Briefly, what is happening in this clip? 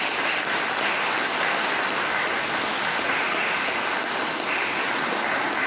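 Congregation applauding.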